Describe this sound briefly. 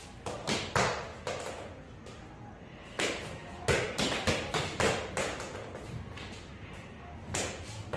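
Soccer ball being juggled with the feet and dropping onto a tiled floor.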